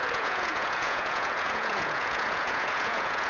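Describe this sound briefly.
Large crowd clapping loudly and steadily after a haka.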